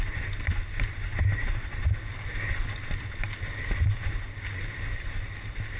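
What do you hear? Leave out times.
Mountain bike running fast over a rutted dirt forest trail, heard from a camera on the bike: a steady low rumble, with frequent irregular knocks and rattles as the bike jolts over bumps.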